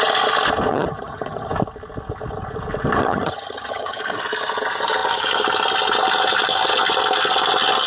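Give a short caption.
Water running and splashing steadily in an aquaponic pond.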